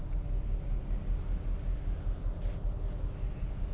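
Steady low rumble on the icebreaker's open deck, with a faint hum running through it: the ship's engines and machinery running as it moves through sea ice.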